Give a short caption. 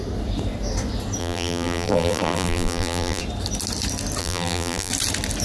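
Plastic candy wrappers crinkling and tearing as they are opened by hand, in bursts of rustling with pauses between, and a few sharp clicks.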